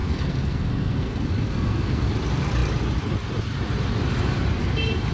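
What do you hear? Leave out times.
Steady city road traffic heard from a moving vehicle, with motorcycles and cars running close by, under a low continuous rumble.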